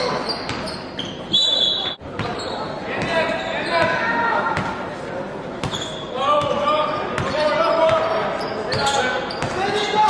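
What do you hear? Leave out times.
Basketball game in an indoor hall: players' voices calling out across the court over a ball bouncing on the hardwood.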